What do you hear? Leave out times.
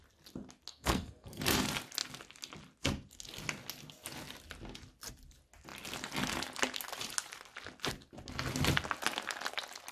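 Crunchy slime studded with beads and cut plastic straw pieces being poked, pressed and stretched by hand: irregular crackling, popping and squishing clicks.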